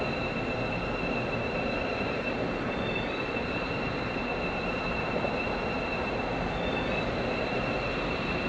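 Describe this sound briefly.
Steady road and engine noise inside a car's cabin while driving on a freeway, picked up by a dash-mounted camera's microphone.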